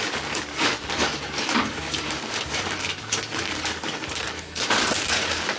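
Thin plastic carrier bag, used as a bin liner, rustling and crinkling in irregular bursts as it is lifted out and handled, loudest near the end.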